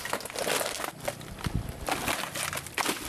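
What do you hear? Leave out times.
Dry, rotting oil palm frond bases and trunk fibre being torn and broken apart by hand.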